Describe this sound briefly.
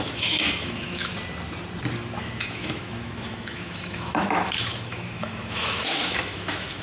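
Tableware being handled during a meal.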